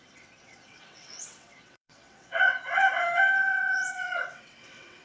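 A rooster crows once, a single drawn-out crow of about two seconds that starts in short bursts, holds one pitch and drops off at the end. A small bird chirps faintly now and then.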